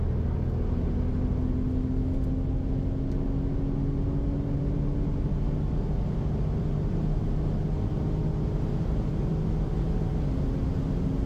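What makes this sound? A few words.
car engine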